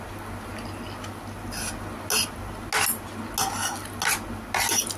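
Metal spoon and fork clinking and scraping against a plate while eating: a string of sharp clinks, about one every half second to second, starting about one and a half seconds in.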